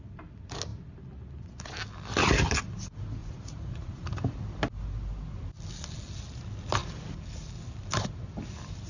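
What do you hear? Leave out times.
Thick slime squeezed, poked and pressed by hand, giving irregular sharp pops and crackles.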